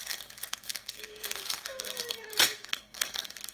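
Clear plastic packaging crinkling as a makeup brush set is unwrapped by hand, with one sharp snap about two-thirds of the way through.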